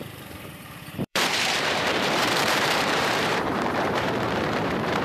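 Wind buffeting a phone microphone: a loud, even rush that starts abruptly about a second in, just after a brief dropout. Before it, quieter wind and road noise from riding on a motorbike.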